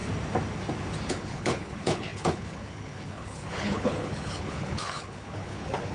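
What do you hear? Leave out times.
Heavy Chinese cleaver chopping marinated goose liver on a thick wooden chopping block.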